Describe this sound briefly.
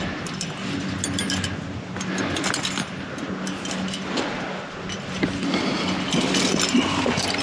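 Metal climbing gear jangling and clinking.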